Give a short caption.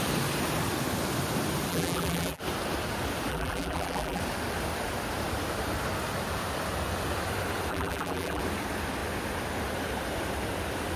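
Creek water rushing over rocks in small cascades, a steady close rush.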